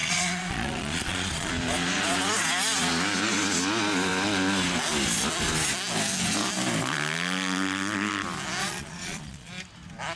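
Motocross bike engines revving up and down, the pitch rising and falling over and over. About six and a half seconds in one engine climbs to a loud, high rev that drops off suddenly a second and a half later.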